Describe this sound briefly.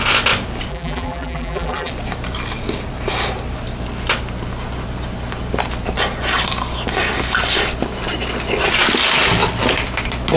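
Chewing and biting into sauce-glazed fried chicken close to a microphone: a run of short crackles through the chewing.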